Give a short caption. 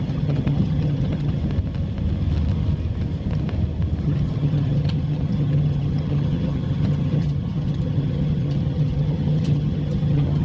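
Jet airliner's engines at takeoff thrust, heard from inside the cabin during the takeoff roll, with the rumble of the wheels on the runway: a loud, steady low noise with a faint steady whine over it.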